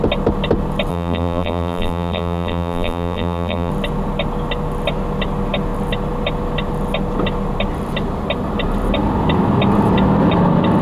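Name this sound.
truck engine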